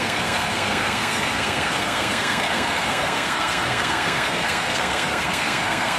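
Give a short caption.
Stone-crushing machinery running with rock inside: a loud, steady, dense rattle with no let-up.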